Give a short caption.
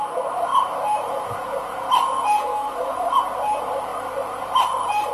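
Pink wooden cuckoo clock calling over and over.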